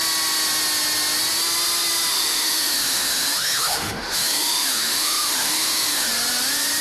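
Brushless motors and ducted propellers of a GEPRC CineLog 35 cinewhoop FPV drone whining in flight. The pitch holds steady, then dips sharply and climbs back about three and a half seconds in, then wavers up and down with the throttle.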